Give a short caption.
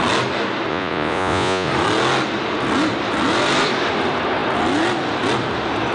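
Dragon monster truck's supercharged V8 engine revving hard again and again, its pitch rising and falling.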